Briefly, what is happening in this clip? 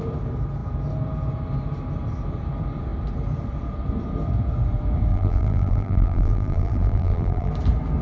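Tram running along its rails, heard from on board: a steady low rumble of wheels on track, with a faint whine that slowly rises and falls in pitch and a few light clicks.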